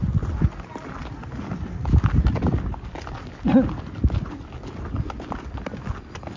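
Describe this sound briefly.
Horse hooves clip-clopping and footsteps on a dirt and gravel road, irregular and fairly quiet.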